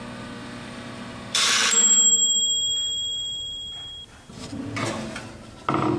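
A Black+Decker convection toaster oven runs with a steady hum. About a second in its timer dings, the bell ringing out and fading over a couple of seconds as the timed bake ends and the hum stops. Near the end come knocks and a clatter as the oven door is opened.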